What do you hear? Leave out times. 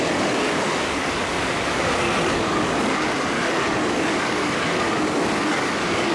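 JR Central New Rapid (Shin-kaisoku) electric trains passing through the station at speed on the up and down main lines, a loud steady rush of wheel and air noise.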